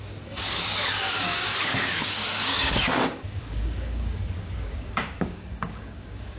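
A handheld power tool runs under load on wood for about two and a half seconds, starting and stopping abruptly, with a brief break partway through. A few light knocks of wooden pieces follow.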